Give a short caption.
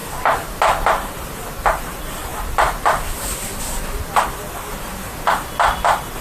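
Chalk tapping and scraping on a chalkboard as words are written.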